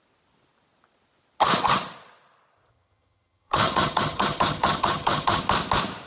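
Czech Small Arms Vz58 semi-automatic rifle in 7.62x39mm firing: a quick pair of shots about one and a half seconds in, then a rapid string of about a dozen shots, roughly five a second.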